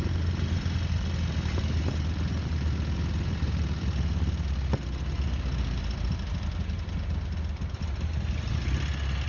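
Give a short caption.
Sidecar motorcycle engine running steadily under way, a low, even drone, with tyres hissing on a wet road.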